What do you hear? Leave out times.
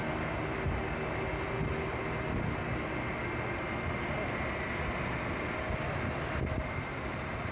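City street ambience: steady traffic noise with indistinct background voices and a few scattered knocks.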